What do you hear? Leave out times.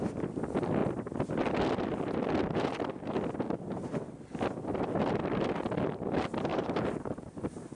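Gusty wind buffeting the camera microphone, surging unevenly, with a few brief lulls.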